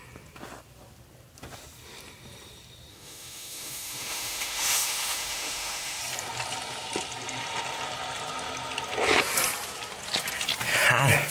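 Water running out of a newly fitted garden tap into a hose, a faint steady hiss that starts about three and a half seconds in, with a brief louder rush near the end. Water is leaking a little at the hose connection on the spout.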